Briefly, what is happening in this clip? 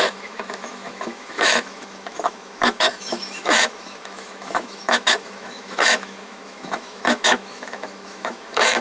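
Hand-embroidery needle pushing through taut fabric and the stranded cotton thread being drawn through.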